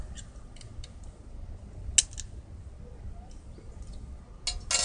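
Small metallic clicks and ticks from hands working the steel-wire string onto the pulleys of a miniature compound crossbow, with a sharp click about two seconds in and a louder short metallic rattle near the end.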